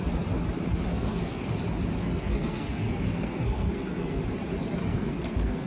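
Steady rush of a shallow stream running over rocks and a low weir. A bird gives short high whistles three times over it.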